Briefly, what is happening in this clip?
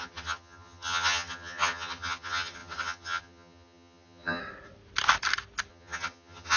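Soft, rapid clicking and clacking of a cast resin twisty-puzzle chess knight being twisted in the hands, its pieces knocking as the layers turn.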